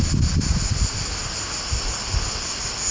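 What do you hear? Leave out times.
Insects chirping in a steady high-pitched drone, with irregular bursts of low rumble over it.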